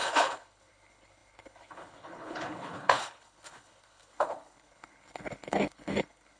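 Handling sounds of an object being picked up and set down: a short sliding scrape, then a longer rustling slide that ends in a sharp clack about two and a half seconds in, and a single sharp knock about four seconds in.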